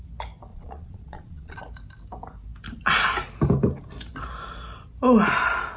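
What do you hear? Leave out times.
Close-miked mouth sounds of a woman drinking water from a glass: small wet clicks and swallows.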